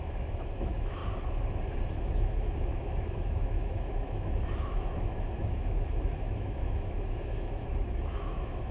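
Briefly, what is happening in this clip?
Steady low rumble of a moving passenger train, heard from inside the carriage.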